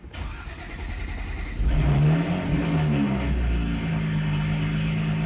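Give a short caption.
BMW 335is's N54 turbocharged inline-six being started.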